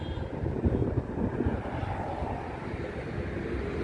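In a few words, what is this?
vehicle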